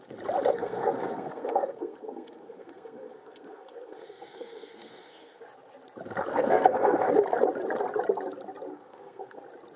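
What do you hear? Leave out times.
A scuba diver breathing through an open-circuit regulator, heard underwater.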